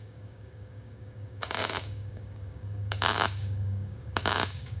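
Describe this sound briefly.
MIG welder laying a series of short tack welds on car-body sheet steel.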